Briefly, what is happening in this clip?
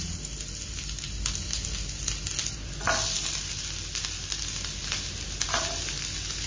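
Chopped vegetables sizzling in hot oil in a frying pan.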